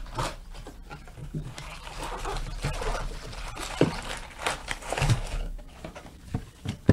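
Cardboard trading-card box being torn open and its foil-wrapped card packs pulled out and handled: irregular tearing, crinkling and rustling with a few short knocks, the loudest a sharp knock about six and a half seconds in.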